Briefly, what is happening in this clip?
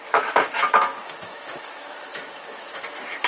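Small metallic clicks and clinks of screws and a hand tool against the amplifier's sheet-metal chassis.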